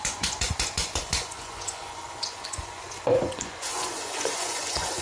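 A quick run of about ten light taps at a stainless steel pot, then a single knock a couple of seconds later. Near the end the tomato purée starts sizzling in the hot oil as it is stirred with a wooden spoon.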